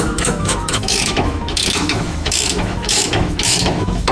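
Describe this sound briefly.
Hand ratchet wrench clicking in repeated back-and-forth strokes, running down the U-bolt nuts that clamp a lowering block onto a leaf spring.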